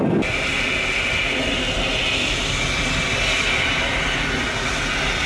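Small steam locomotive HC 5 and its train running, a steady hiss of steam over a rolling rumble with no distinct exhaust beats. A louder low rumble breaks off abruptly about half a second in.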